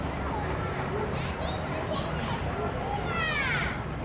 Bitan, Xindian Dist., New Taipei City - At the lake
Many tourists stepping on the boat on the lake
Zoom H2n MS+ XY
1 August 2015, ~16:00